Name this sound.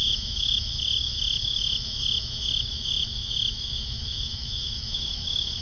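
cricket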